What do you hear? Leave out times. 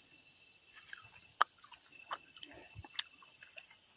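Steady high-pitched shrill of a night-time insect chorus.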